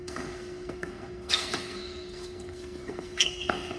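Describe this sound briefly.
Tennis ball hits and bounces in an indoor tennis rally: four sharp hits.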